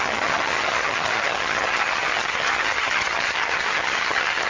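Studio audience applauding, a dense, steady clapping that holds at full strength throughout.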